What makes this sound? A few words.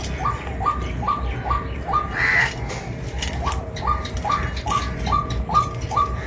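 bird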